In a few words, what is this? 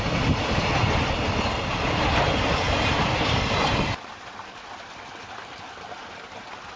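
freight train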